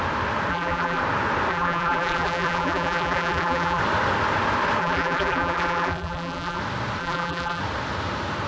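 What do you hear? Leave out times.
Car driving at speed: steady tyre and road noise with a faint steady hum.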